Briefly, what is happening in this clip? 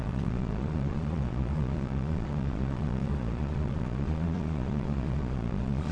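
Steady low drone of engine and air noise inside an airliner cabin in flight.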